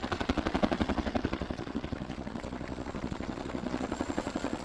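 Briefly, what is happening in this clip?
RAF Boeing CH-47 Chinook HC.2 tandem-rotor helicopter with its twin turboshaft engines running at close range.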